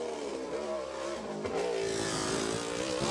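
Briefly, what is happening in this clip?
Wolf Thunder GB08 sports-prototype race car driven hard uphill. Its engine revs high through the gears, the pitch climbing and dropping back at each shift.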